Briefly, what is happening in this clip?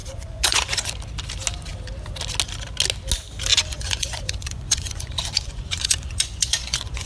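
Broken hard-plastic toy monster truck pieces being twisted and pulled apart by hand: scattered sharp plastic cracks, snaps and clicks.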